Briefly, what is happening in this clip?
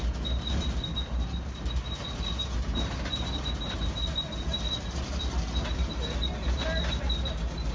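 Zocotren tourist road train running, heard from on board: a steady low rumble of the engine and wheels.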